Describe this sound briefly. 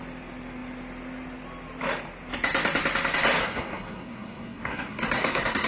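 Demolition machinery.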